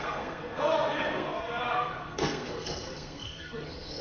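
Basketball bouncing on a hardwood court, with a distant voice calling out on the floor and a single sharp knock a little past halfway.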